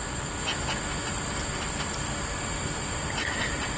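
A steady high-pitched insect drone, with a few faint scraping strokes of a scratcher on a scratch-off lottery ticket.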